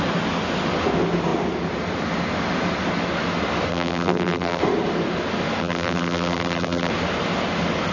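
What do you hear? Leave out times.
Continuous potato brush washing machine running: a steady rush of water and wet potatoes tumbling against the stainless steel spiral rollers and trough.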